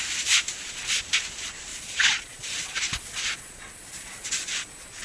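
A black Labrador retriever rolling and rubbing itself in snow: an irregular run of crunching, scraping swishes.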